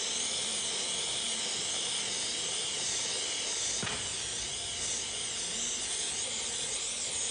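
Gas torch flame hissing steadily as it heats a tight bearing on a compressor gear shaft so the bearing can be pulled off. A single sharp click about three and a half seconds in.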